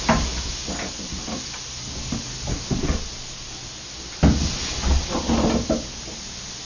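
Hand-lever altar bread cutter being worked, giving irregular metallic clunks and knocks, with the loudest clunk about four seconds in.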